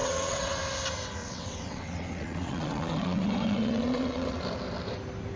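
Radio-controlled model aircraft motors: the Mirage 2000 model jet's motor runs with a steady high whine, then a propeller-driven model Cessna's motor rises in pitch and grows loudest about three and a half seconds in.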